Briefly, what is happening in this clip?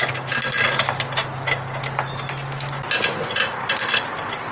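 Hand ratchet clicking in quick runs, with scattered metal clinks and knocks, as cylinder head bolts are run down and snugged lightly in sequence before final torquing.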